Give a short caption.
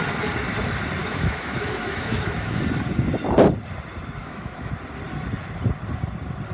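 Long container freight train rolling past, its wagons' wheels rumbling and clattering on the rails, with faint high squealing tones over the top.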